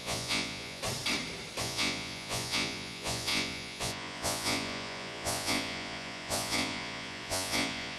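Valve test bench's high-pressure pump running, stroking with a sharp clack-and-hiss just under twice a second over a steady low hum as it pressurises the valve under test.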